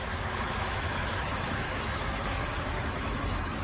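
Audi RS6 Performance's twin-turbo 4.0-litre V8 idling steadily through its sport exhaust, a low, even engine note.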